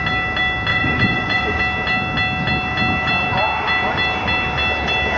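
Metra commuter train approaching cab car first, a low rumble of wheels on track. Over it, a steady, rapid ringing of a grade-crossing bell, several strokes a second.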